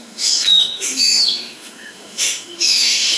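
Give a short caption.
Long-tailed shrike calling.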